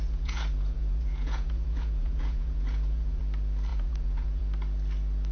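Close-up eating sounds: a crisp bite into flatbread right at the start, then chewing with irregular small crunches and crackles. A steady low hum runs underneath.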